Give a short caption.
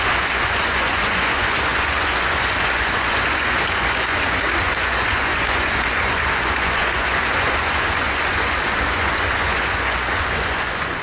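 Audience applauding.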